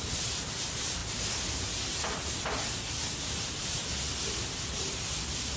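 Blackboard eraser rubbing across a chalkboard in repeated wiping strokes, a continuous scratchy hiss, wiping chalk off the board.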